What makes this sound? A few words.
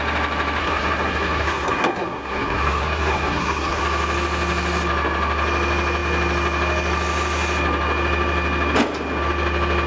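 garbage truck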